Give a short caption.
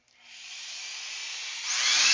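Electric drill boring a hole through the wall of a plastic pipe.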